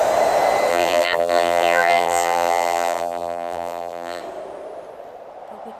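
Handheld electric hair dryer blowing steadily, a rush of air with a thin high motor whine. The whine stops about two and a half seconds in and the rush dies away over the next two seconds as the dryer is switched off.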